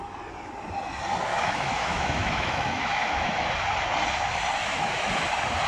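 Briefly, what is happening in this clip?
LNER Azuma high-speed passenger train passing close by at speed.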